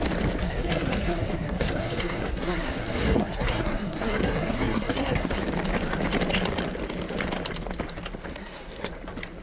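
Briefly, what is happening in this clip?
Norco Torrent hardtail mountain bike ridden fast over rough trail: the tyres rumble and wind rushes over the microphone, with rattles and clicks from the bike.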